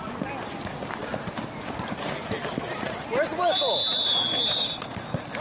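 Scattered shouts and calls from players and spectators, with a long high steady tone lasting about a second just past the middle and two sharp knocks near the end.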